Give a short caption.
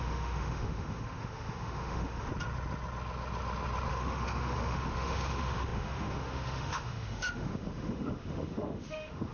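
Diesel V8 engine of a 1985 Ford F800 dump truck (Detroit Diesel 8.2L) running, its low rumble swelling and easing at times, with a steady high whine over it and a few scattered clicks.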